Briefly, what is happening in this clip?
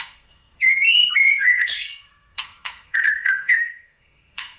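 White-rumped shama singing.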